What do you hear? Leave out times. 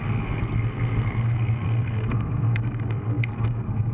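Wind rushing over a bike-mounted camera's microphone and tyres rolling on asphalt as a road bicycle rides at speed, with frequent small clicks and rattles.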